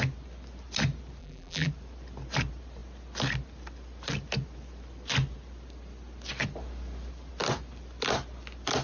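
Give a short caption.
Green slime worked by fingers, clicking and crackling as it is poked and squeezed.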